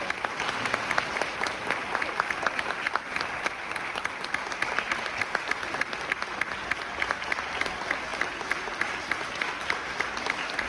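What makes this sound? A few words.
applause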